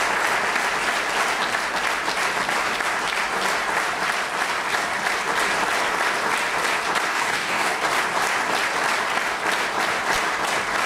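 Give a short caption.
Concert audience applauding, a dense, steady clapping that holds its level throughout.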